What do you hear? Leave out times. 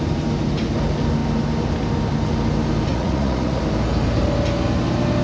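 Mercedes-Benz O405GN articulated city bus running on its diesel engine.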